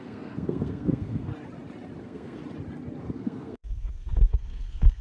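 Wind rushing across the microphone over open water. After a sudden change about three and a half seconds in, it turns into heavier, irregular low buffeting thumps.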